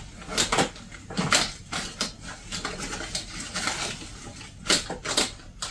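Curtain grommets sliding and clicking along a metal curtain rod as they are pushed by hand, with the fabric rustling: a string of irregular short clicks and scrapes.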